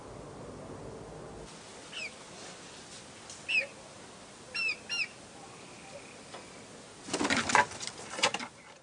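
Chickens: about four short chirps that fall in pitch, two of them close together, then about a second of wing flapping near the end.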